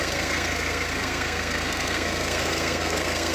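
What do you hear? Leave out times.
Alfa Romeo Giulietta engine running steadily at idle from a cold start, with the cold-engine noise the owner is documenting.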